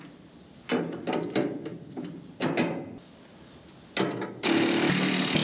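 Metal clinks and knocks in three short bursts as a bearing and its square flange are worked onto the steel fan shaft of a John Deere 9770 combine's cleaning fan. Near the end comes a loud, continuous rasping scrape of metal on metal.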